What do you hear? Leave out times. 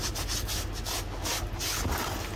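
Paper being rubbed and pressed down by hand to stick a glued piece in place: a run of short, irregular scratchy rubs and rustles.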